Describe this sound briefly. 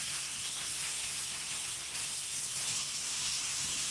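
Spiced minced meat and boiled macaroni sizzling in a hot non-stick pan over a gas flame, a steady hiss as the mixture is stirred with a spatula.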